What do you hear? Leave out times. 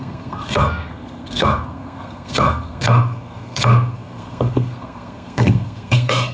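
Cooking sounds: a run of sharp clinks and knocks of a metal utensil.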